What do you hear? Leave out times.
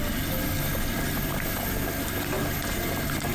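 Coleman 413H liquid-fuel two-burner camp stove burning steadily under a simmering Dutch oven, with a few light clinks of a metal spoon against a small cup.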